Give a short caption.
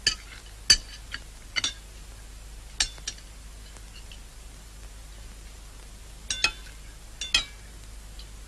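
Knives and forks clinking against china plates during a meal, in irregular scattered chinks.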